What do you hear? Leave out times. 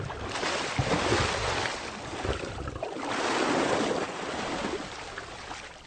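Splashing and sloshing of large animals wading and running through a shallow flooded river, coming in uneven bursts.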